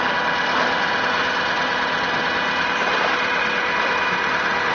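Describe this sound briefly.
Tractor engine running steadily, an even mechanical hum with no revving or changes.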